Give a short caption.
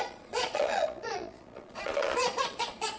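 A baby laughing in two bouts.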